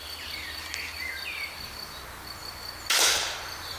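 An EK Archery Adder repeating pistol crossbow with 190-pound Venom limbs firing a single bolt about three seconds in: one sharp, loud snap of string and limbs with a short ringing tail. A faint click comes about a second in.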